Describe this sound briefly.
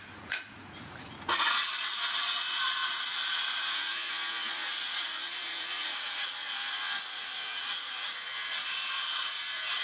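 Makita XGT 40V CS002G cordless cold-cut metal circular saw with a 45-tooth blade cutting through 8 mm steel plate: after a few sharp clicks.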